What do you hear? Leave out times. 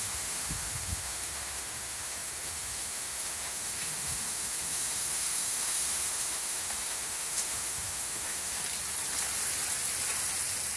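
Heavy rain pouring down in a violent thunderstorm, a steady dense hiss.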